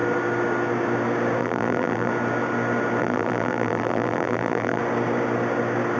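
Steady mechanical hum with an even hiss and a faint high whine, like a running electric motor or fan; no air-hose blast or cutting is heard.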